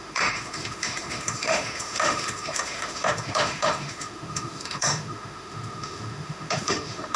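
Metal spoon stirring thick gram-flour batter in a steel bowl, clinking against the bowl's side about ten times at irregular intervals.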